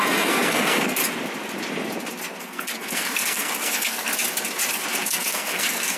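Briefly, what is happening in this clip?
Nissan GT-R race car's engine running hard.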